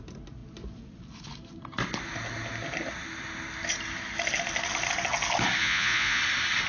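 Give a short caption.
Hibar 4F2C dispensing pump self-priming.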